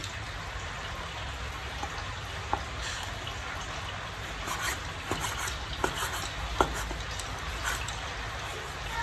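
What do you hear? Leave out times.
Cleaver blade slicing raw beef and knocking on a wooden chopping board.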